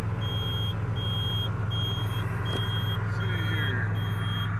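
Older Detroit diesel engine in a semi truck idling steadily, heard from inside the cab, with a dash warning beeper pulsing evenly about once a second over it: the low-air warning, the air system not yet up to pressure.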